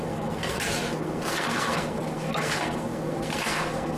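Spatula stirring and scraping a very thick, dough-like cranberry batter in a mixing bowl: four soft scraping strokes, about one a second.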